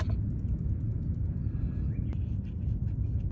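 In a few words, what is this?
clicks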